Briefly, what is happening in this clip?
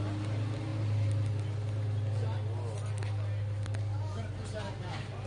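Steady low rumble of an idling motor vehicle.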